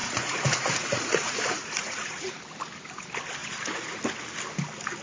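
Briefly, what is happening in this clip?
A small child swimming in a pool, kicking and paddling.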